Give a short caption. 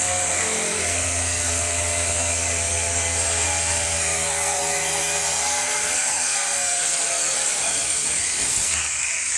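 Cordless angle grinder with a cutoff wheel cutting through a car's sheet-metal floor pan.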